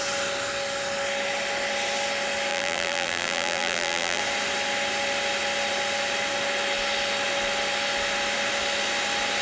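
Handheld blow dryer running steadily on its low setting, a rush of air with a steady humming whine, blowing hot air onto a phone's edge to soften the screen adhesive.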